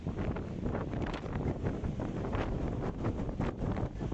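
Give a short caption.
Strong lodos wind gusting over the microphone, a loud buffeting rumble.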